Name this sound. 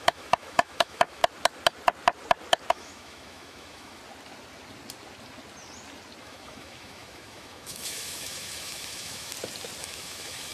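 frying food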